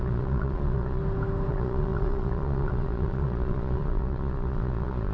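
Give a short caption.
Kia e-Soul electric car accelerating onto a motorway, heard from inside. Steady tyre and road rumble runs throughout.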